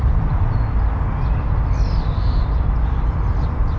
all the mornings of the ... - may 4 2013 sat
Maribor, Slovenia, 4 May 2013